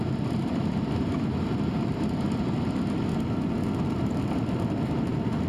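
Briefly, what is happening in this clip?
Boeing 767-300ER's Rolls-Royce RB211 turbofans at takeoff power, heard from the cabin over the wing as a loud, steady rushing noise with faint steady whines, through the takeoff roll and liftoff.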